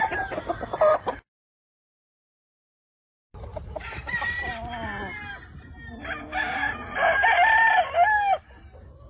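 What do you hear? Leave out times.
Gamefowl roosters crowing, about six crows one after another, with short clucks between them.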